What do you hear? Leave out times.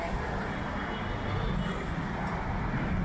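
City road traffic.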